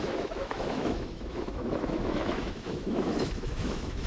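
Steady rush of wind over the microphone mixed with the hiss of skis sliding over groomed snow at speed. There is one small click near the end.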